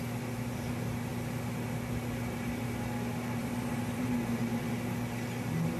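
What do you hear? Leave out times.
A steady low mechanical hum.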